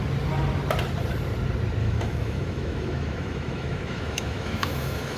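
A few light clicks and taps from handling a drill's hollow plastic battery housing and fitting metal contact strips into it, over a steady low hum. The drill motor is not running.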